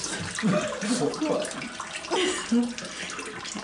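Water running into a bathtub, a steady hiss, with a voice sounding briefly about one second and two and a half seconds in.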